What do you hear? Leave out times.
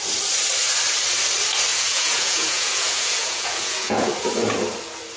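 Water poured into a hot steel kadhai of spiced raw-mango pieces frying in oil.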